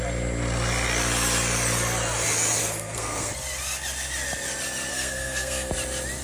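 Motors and gearing of radio-controlled construction models (6x6 dump trucks and an excavator) running with a steady mechanical hum that changes character about three and a half seconds in.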